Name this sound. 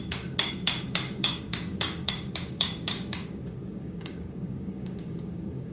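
hammer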